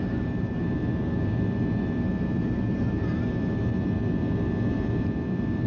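Cabin noise of an Airbus A320-232 climbing after takeoff, heard beside the wing: its IAE V2500 turbofans at climb power give a steady, even rumble with a thin steady whine above it.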